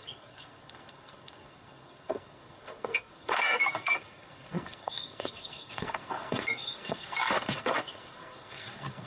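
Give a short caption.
Scattered light knocks and clinks.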